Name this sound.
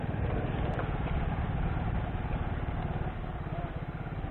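motorcycle engine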